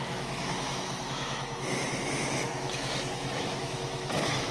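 Honda VFR800 V4 engine idling steadily, heard close to the exhaust, while the welded silencer-to-collector-box joint is checked for an exhaust blow. A short knock sounds near the end.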